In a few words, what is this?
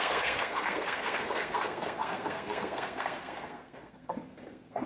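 water splashing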